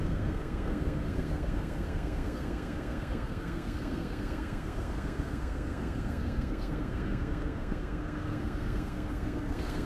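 City street traffic noise: a steady low rumble of vehicles, with a steady hum over it that stops near the end.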